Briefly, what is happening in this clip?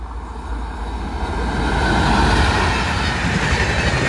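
Indian Railways WAP-4 electric locomotive and LHB passenger coaches passing at speed.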